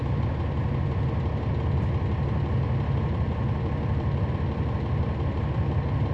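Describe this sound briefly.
Cummins ISL9 diesel engine of a NABI 416.15 transit bus running steadily, heard on board.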